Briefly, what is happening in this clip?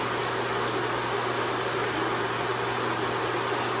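Battered green tomato slice frying in hot oil: a steady sizzle with a few faint pops, over a constant low hum.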